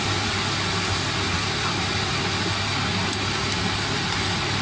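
Steady low hum and hiss, with a few faint ticks from a wooden spatula stirring thick halwa in a nonstick pan.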